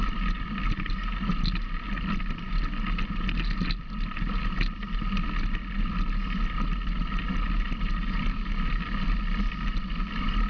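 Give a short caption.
A motor running steadily at an unchanging speed with no revving, mixed with wind noise on the microphone.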